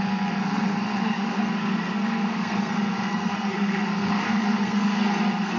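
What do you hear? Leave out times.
Toyota Toyoace PK31 truck's engine running with a steady drone while driving along the road, heard from inside the cab, with road noise beneath it.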